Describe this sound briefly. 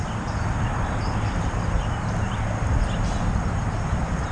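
Wind buffeting the microphone outdoors by a pond, an uneven low rumble.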